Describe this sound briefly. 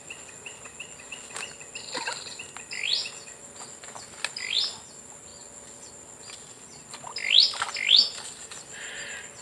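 Wild birds calling.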